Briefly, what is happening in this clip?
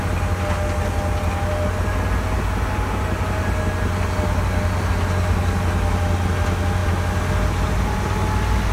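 Larue 7460 truck-loading snowblower with a 450 hp Allis-Chalmers engine running steadily under load as it blows snow into a dump truck.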